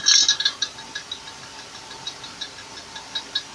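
Magnetic stirrer switched on under a glass jar of water: the spinning stir bar clatters against the glass bottom about a third of a second in, then keeps up faint, irregular ticking.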